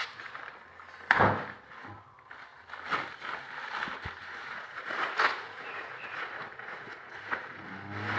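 Packaging and items being handled by hand: crinkling plastic and paper with scattered clicks, and a single loud knock about a second in.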